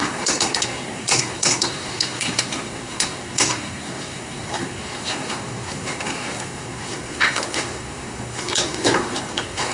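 Hand ratchet wrench clicking and metal tools clinking in short, irregular runs of sharp clicks as a bolt is worked loose in the engine bay.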